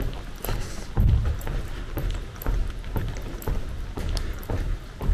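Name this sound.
footsteps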